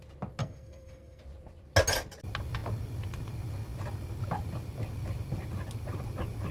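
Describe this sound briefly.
Metal measuring spoons clinking against a nonstick wok a few times.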